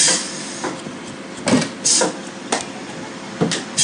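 A small knife working soft young coconut meat over a metal pan: several short, sharp scrapes and taps about a second apart.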